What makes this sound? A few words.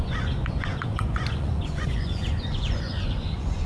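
birds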